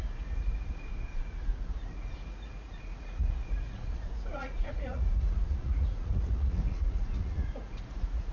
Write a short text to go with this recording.
Foghorn ... Seahouses ... air powered device ... open lavalier mics clipped on T bar fastened to mini tripod ...